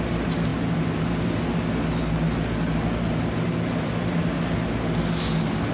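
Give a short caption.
A steady low hum of a running machine or appliance.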